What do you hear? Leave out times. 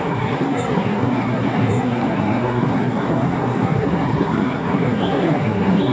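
Outdoor ambience.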